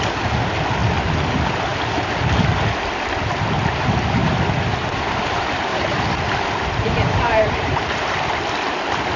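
Fast-flowing river rushing steadily, with wind buffeting the microphone in uneven low gusts.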